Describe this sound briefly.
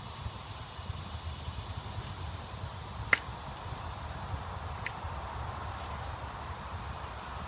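Insects, such as crickets, trilling steadily at a high pitch, with a few sharp clicks of a knife and fork against a plate.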